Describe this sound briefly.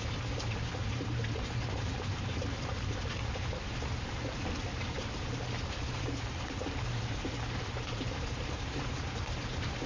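Steady recorded water ambience of rain and trickling water: an even hiss with scattered faint drop-like ticks, the masking track of a subliminal audio.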